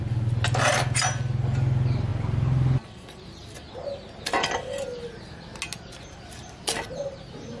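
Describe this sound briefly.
Steel spanners and bicycle parts clink and knock as a bicycle is taken apart by hand.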